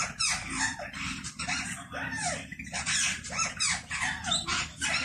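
Parrot chattering: a rapid string of short squeaks and chirps, several a second, some rising and falling in pitch.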